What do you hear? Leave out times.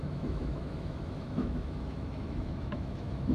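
Cabin sound of a KiHa 40 diesel railcar under way: the steady low drone of its diesel engine and running gear.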